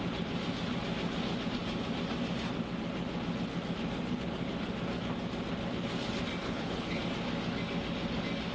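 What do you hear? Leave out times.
Diesel-hauled passenger train running along the track: a steady rumble of wheels on rails under a constant diesel engine drone.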